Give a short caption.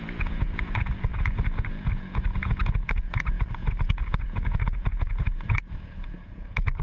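Dirt bike engine revving on a rough trail, with knocks and clatter from the bumps.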